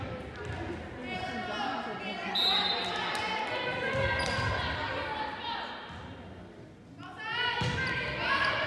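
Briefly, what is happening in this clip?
Volleyball players and spectators shouting and cheering in a reverberant gym, with the ball's hits and thuds echoing among the voices.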